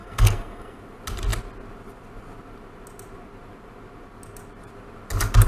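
Computer keyboard keystrokes in scattered short groups: a few near the start, faint single taps in the middle, and a quicker, louder run of several near the end.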